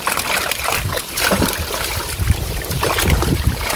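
Live fish thrashing and splashing in shallow water inside a crowded fishing net, with water trickling and irregular wet slaps; a few heavier thuds come in the second half.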